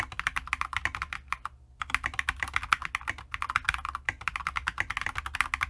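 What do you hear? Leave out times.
Fast touch-typing on a full-size GMMK mechanical keyboard fitted with lubed Glorious Panda tactile switches and ABS SA-profile keycaps.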